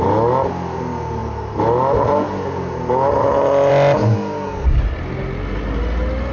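Toyota GR Yaris's 1.6-litre turbocharged three-cylinder revved in four short rising blips. About four and a half seconds in comes a clunk as the dog-engagement sequential gearbox goes into gear, then a low engine drone with a slowly rising whine from the straight-cut gears.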